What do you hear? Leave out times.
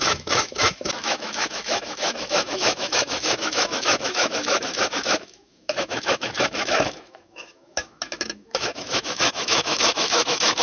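Raw carrots being grated on a flat metal hand grater over a steel bowl.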